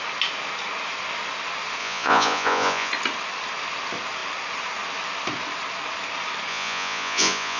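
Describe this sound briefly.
Noodles and vegetables sizzling in a frying pan as they are stir-fried, a steady frying hiss. A few sharp knocks cut in: a small one early.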